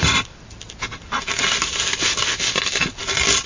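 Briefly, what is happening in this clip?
Cheetos being crushed and ground under the soles of high-heeled sandals on a hard floor: a continuous, irregular crunching and crackling of the crumbling snacks.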